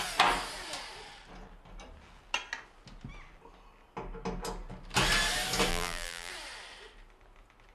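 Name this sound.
cordless drill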